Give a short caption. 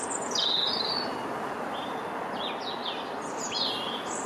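Small songbirds chirping and calling in short, high-pitched phrases scattered throughout, over a steady background of outdoor noise.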